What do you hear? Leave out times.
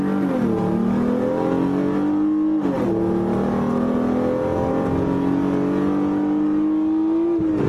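2013 Hyundai Genesis Coupe's engine and exhaust revved repeatedly, the pitch climbing and falling with each blip.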